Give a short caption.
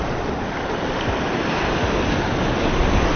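Ocean surf washing in and foaming through the shallows, a steady rushing wash, with wind noise on the microphone.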